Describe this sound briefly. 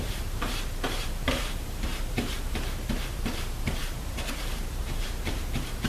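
Wet paintbrush dabbing bleach onto cedar canoe planks.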